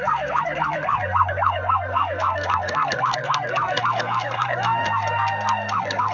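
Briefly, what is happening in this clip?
Several emergency-vehicle sirens sounding together in a fast up-and-down yelp. At times a siren slides up and holds a steady wail before yelping again.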